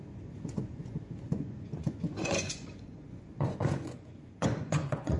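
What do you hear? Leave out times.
Steel hand tools (a ratchet wrench and pliers) handled on a fitting and a bench.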